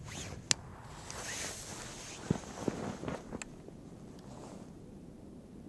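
A lighter clicks just under half a second in as it lights the fuse of a Korsar-1 firecracker lying on snow, followed by a brief soft hiss. Around the middle there are several crunching footsteps in snow, and then it goes quieter.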